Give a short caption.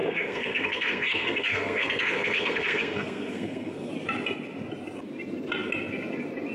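Fennec fox chewing a carrot.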